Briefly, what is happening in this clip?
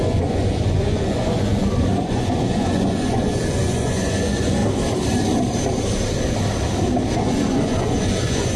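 Coupled E3 series 1000 and E2 series 1000 shinkansen trains rolling slowly past the platform, a steady rumble of wheels on rail.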